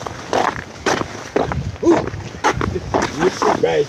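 Boots crunching on wet late-season ice while walking, about two steps a second.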